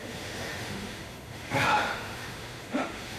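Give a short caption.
A man breathing hard through cable pulldown reps.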